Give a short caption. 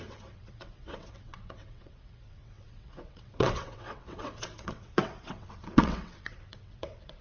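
Cardboard box and clear plastic packaging being handled and opened: scattered taps, scrapes and crinkling.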